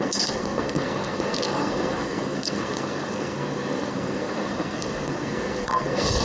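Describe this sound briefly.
Close-miked eating: spicy instant noodles slurped in from chopsticks and chewed, with wet mouth clicks.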